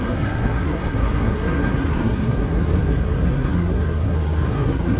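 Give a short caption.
Can-Am ATV engine running steadily under way at low speed.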